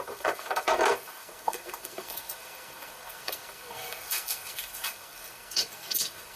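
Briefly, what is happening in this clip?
Irregular knocks, taps and clatters of a large ultracapacitor bank on a black plastic tray being handled and fitted against a concrete wall, with a small hand tool scraping and tapping at its edge. A few of the knocks are sharp and stand out from the rest.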